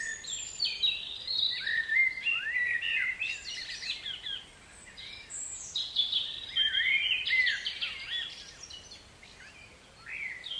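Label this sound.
birds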